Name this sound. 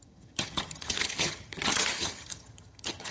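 slime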